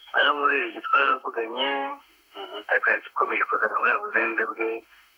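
Speech only: a voice talking, with a thin, narrow sound as over a phone line or radio, and two short pauses.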